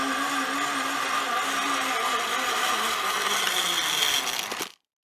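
Zipline trolley pulleys running along the steel cable: a steady whirring whine that grows slightly louder as the rider nears, then cuts off suddenly about four and a half seconds in.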